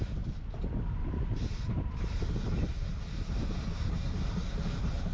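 Boat under way: the twin outboard motors running under heavy, steady wind rumble on the microphone, with water rushing past the hull.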